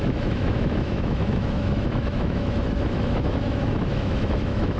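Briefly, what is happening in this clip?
Adventure motorcycle engine running at a steady cruise, with wind noise over the microphone.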